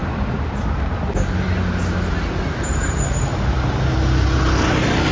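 A car driving slowly along a narrow street, its low engine hum steady at first and growing louder near the end as the car draws close.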